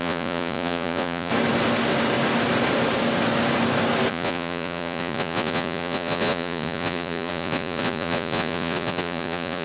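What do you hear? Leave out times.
DMG Mori Seiki mill-turn machining center running, with the turning spindle cutting a metal workpiece: a steady mechanical hum with a few steady tones over a hiss.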